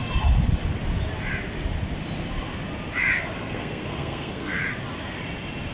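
Crows cawing: four short calls spaced out over several seconds, against a steady outdoor hum. A low rumble on the microphone about half a second in.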